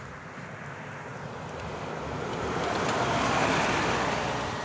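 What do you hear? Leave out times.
A bus driving past on the road.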